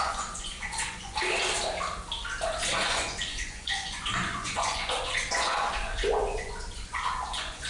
Meyersche Stollen, Aarau, Schweiz - Water in Meyersche Stollen
First recording of the water in the Meyersche Stollen, binaural.